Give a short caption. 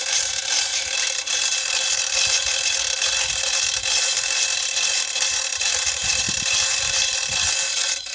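Manual chain hoist (chain pulley block) being worked by hand, its ratchet pawl clicking rapidly and its chains rattling as it lifts the borewell pipe.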